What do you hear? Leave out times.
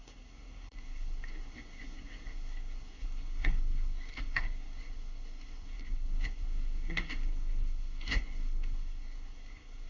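Hand work on a BMW E39's bonnet latch and release cable.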